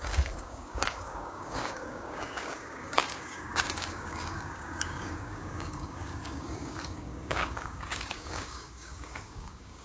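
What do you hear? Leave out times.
Handling noise from a phone camera being moved and set in place.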